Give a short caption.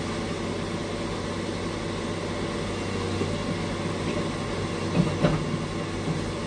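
A Komatsu crawler excavator's diesel engine running under load as it swings and lowers its boom to dig, a steady low engine hum mixed with hydraulic work noise.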